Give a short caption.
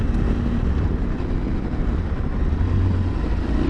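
Aprilia Tuareg 660's parallel-twin engine under way on a dirt road, its pitch rising and falling with throttle and gear changes as the bike gathers speed.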